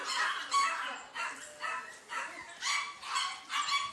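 Small dog barking in a rapid run of high-pitched yaps, two or three a second.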